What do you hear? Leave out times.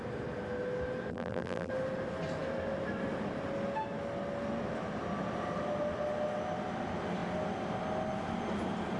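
Tobu 20050 series electric train heard from inside a motor car: its GTO-thyristor inverter and traction motors whine in several tones that climb slowly and steadily in pitch as the train gathers speed. Underneath runs the steady rumble of wheels on rail.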